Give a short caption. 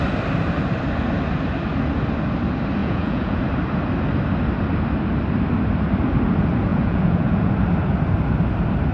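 Airbus A330-900neo airliner on final approach, its Rolls-Royce Trent 7000 turbofans passing low overhead.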